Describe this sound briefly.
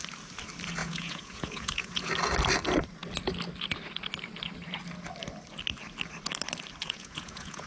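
Kittens crunching dry cat food close to the microphone: a steady, irregular crackle of small bites and chewing.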